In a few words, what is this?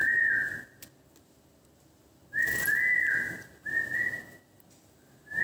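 whistle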